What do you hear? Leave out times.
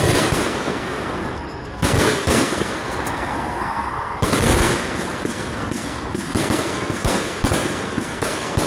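Easy Money 191-shot firework cake firing in a fast, continuous run of launches and bursting shells.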